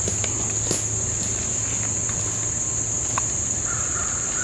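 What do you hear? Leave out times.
A steady, high-pitched chorus of insects.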